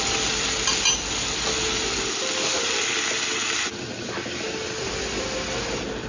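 Diced potatoes and onions sizzling in hot oil in a nonstick pan while being stirred with a silicone spatula, a steady frying hiss with a small click about a second in. The sizzle turns a little quieter about four seconds in.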